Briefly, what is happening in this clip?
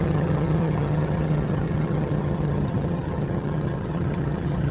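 Volvo FM450 tractor unit's 13-litre six-cylinder diesel idling steadily.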